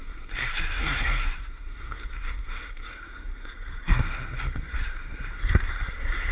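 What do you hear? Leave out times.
Snowboard edge scraping over chopped-up, tracked snow in a series of turns, with wind buffeting the helmet camera's microphone.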